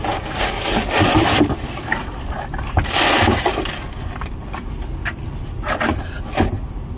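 Tissue paper rustling and crinkling as a new sneaker is pulled out of its shoebox: two stretches of rustling about a second long, the first near the start and the second about two and a half seconds in, then a few light knocks from handling the shoe and box.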